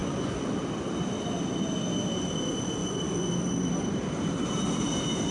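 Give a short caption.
A low-floor articulated tram runs past at close range on street track with a steady running rumble.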